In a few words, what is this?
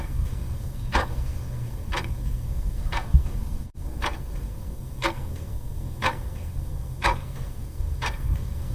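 ticking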